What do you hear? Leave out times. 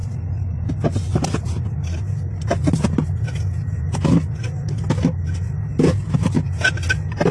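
Drink cans and bottles being set into a mini fridge's shelves and door racks: a quick, irregular run of knocks, clinks and plastic rattles over a steady low hum.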